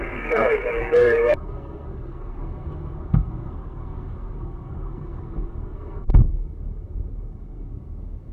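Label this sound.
two-way radio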